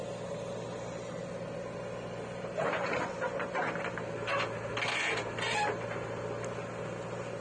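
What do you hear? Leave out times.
JCB 3DX backhoe loader's diesel engine running with a steady drone while its hydraulic arm swings and digs. Short clanks and rattles of the bucket and boom come several times.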